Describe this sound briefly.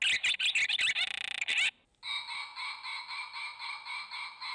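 Recorded bird calls of several species, played one after another through the sound units of plush toy birds, among them a barn swallow and a European green woodpecker. It goes from fast twittering, through whistled glides, to runs of sharp repeated notes.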